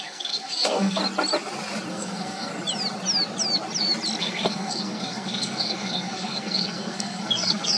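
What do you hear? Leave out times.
Many small birds chirping and twittering in the bush.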